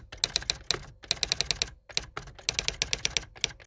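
Rapid typewriter-like keystroke clicks in three quick runs of about seven or eight a second, with two short pauses, stopping abruptly near the end.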